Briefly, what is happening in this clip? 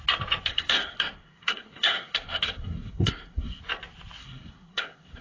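Scissor-type trailer jack being cranked with a chainsaw wrench.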